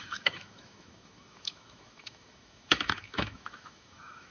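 Cooked crab being eaten: its shell clicks and cracks as it is handled and bitten, with a few scattered clicks and then a cluster of sharp cracks about two and a half seconds in.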